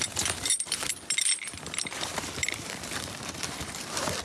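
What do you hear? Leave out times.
Gantry crane running with a steady hum.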